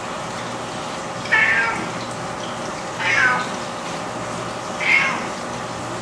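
Three short mewing bleats, roughly two seconds apart, from a white-tailed deer fawn as it nurses, over a steady background hiss.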